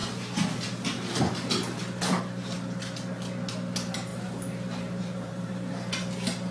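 A dog's claws clicking on a hardwood floor and knocking against a wooden cabinet door as it paws at it, with a brief whimper about one and a half seconds in. A steady low electrical hum runs underneath.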